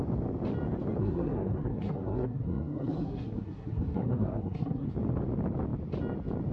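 Wind buffeting the microphone, a steady loud rush weighted to the low end, with a few faint short pitched sounds high above it now and then.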